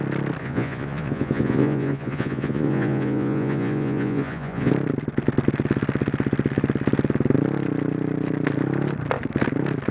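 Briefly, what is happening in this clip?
Off-road vehicle's engine revving up and down again and again while riding a rough dirt trail, with rattles and knocks from the machine jolting over the ground.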